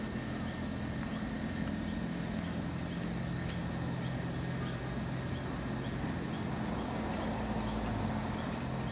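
Night insects, crickets by their sound, trilling steadily in a high pitch over a low, steady hum.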